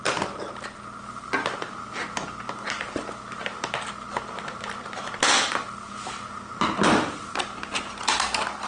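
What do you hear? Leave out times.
Scissors snipping the cardboard and plastic ties of a toy dart blaster's blister pack, and the plastic blaster being handled: a dozen or so sharp snips and clicks spread irregularly, over a faint steady hum.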